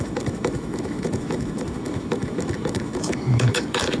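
Screwdriver turning small screws into a plastic headlight mounting tab: faint scattered clicks, with a few louder clicks near the end as the tip is set into the next screw.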